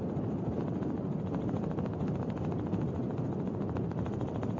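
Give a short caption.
Steady, dense vehicle roar that neither rises nor falls in pitch.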